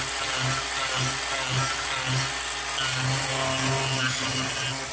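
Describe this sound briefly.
Cordless angle grinder fitted with a chainsaw-chain wood carving disc.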